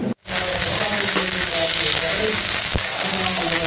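Sweet paniyaram batter frying in hot ghee in the wells of a cast-iron kuzhi paniyaram pan: a steady sizzle with light crackling that sets in after a brief gap near the start. A single sharp click comes about three seconds in.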